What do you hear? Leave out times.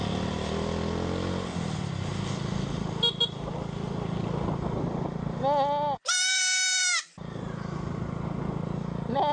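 A Suzuki Smash 115 underbone motorcycle runs along the road, its engine mixed with wind noise on a helmet camera.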